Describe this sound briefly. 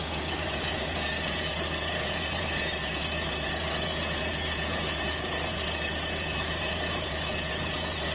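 Borehole drilling rig running steadily, a deep unchanging machine drone under the rushing hiss of water and cuttings spraying out of the hole around the drill pipe.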